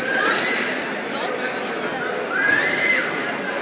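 Spectators shouting over a steady murmur of crowd voices: two shrill, rising yells, a short one about half a second in and a longer, louder one near three seconds.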